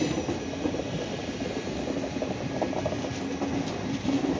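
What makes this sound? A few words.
train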